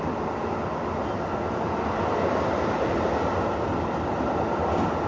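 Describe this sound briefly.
Inside a moving train carriage.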